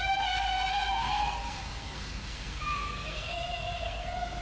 Morasko Nature Reserve - top of the hill
recorded on the top of Moraska hill. It's the highest point in the Poznan area at 153m. Some winter ambience, family approaching and sledding down the hill. (dony d50)